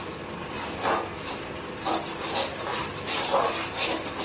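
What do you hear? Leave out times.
A metal spatula scrapes and stirs around the inside of an aluminium pan in irregular strokes.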